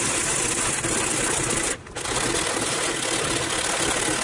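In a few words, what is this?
scrub brush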